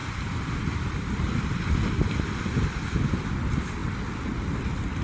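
Wind buffeting the microphone in a flickering low rumble, over a steady hiss of choppy open water.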